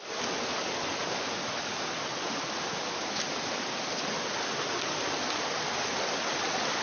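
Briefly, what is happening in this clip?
Shallow rocky stream running between boulders: a steady rush of water.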